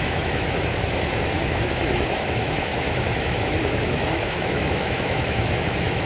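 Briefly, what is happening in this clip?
Steady rushing of flowing river water, an even unbroken noise.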